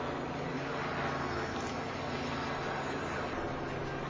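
Steady outdoor crowd noise from a large gathering, over a continuous low machine hum.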